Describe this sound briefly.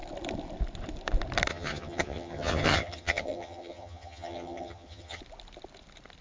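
Muffled underwater sound of water sloshing and gurgling against an action camera's waterproof housing, with many scattered sharp clicks and knocks.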